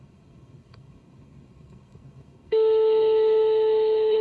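Phone ringing tone heard through a mobile's loudspeaker during an outgoing call: one steady beep of about a second and a half, starting past the middle and cutting off sharply.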